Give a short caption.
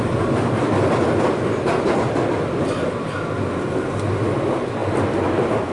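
London Underground Victoria line train running through a tunnel, heard from inside the carriage.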